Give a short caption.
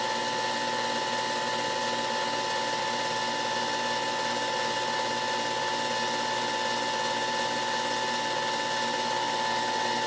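Film projector running: a fast, even mechanical clatter from the film advance under a constant whine, unchanging throughout.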